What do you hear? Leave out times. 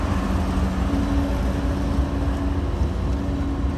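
Diesel freight locomotive sounding its multi-chime air horn.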